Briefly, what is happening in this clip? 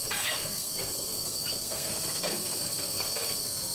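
Steam locomotive cab sound.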